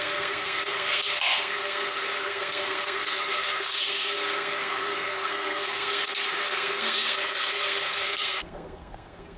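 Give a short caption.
Handheld shower head spraying water onto a cat's wet fur during a bath, a steady hiss of running water.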